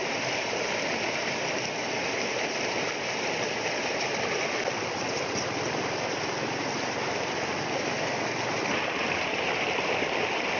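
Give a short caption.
Swollen stream in flood rushing around a wader's legs and spilling over a low ledge: a loud, steady rush of water.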